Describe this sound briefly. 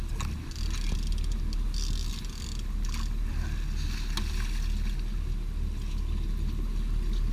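Fishing boat's engine running with a steady low hum under a constant hiss.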